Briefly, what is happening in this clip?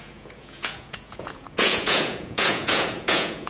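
Airsoft guns firing single shots.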